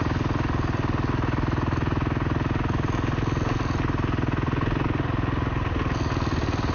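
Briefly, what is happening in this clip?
Dirt bike engine running at a steady, even pitch, with no revving up or down.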